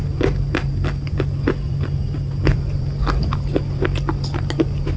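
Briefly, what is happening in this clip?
A person chewing baked clay close to a lapel microphone: irregular small crunches and clicks.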